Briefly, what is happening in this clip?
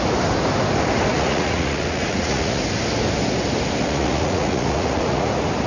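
Small sea waves breaking and washing up a sandy beach.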